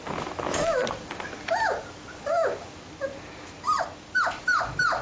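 Five-week-old Goldendoodle puppy crying: short high whimpers that each fall in pitch. They are spaced out at first and come faster, about two or three a second, near the end.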